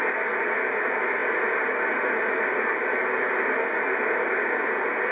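Steady rushing of fast river water, heard through an old VHS camcorder's microphone as an even, muffled hiss with no separate splashes.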